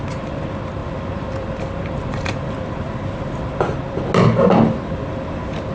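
Scissors snipping through a soft slime disc: faint clicks of the blades, then two sharp snips close together about four seconds in.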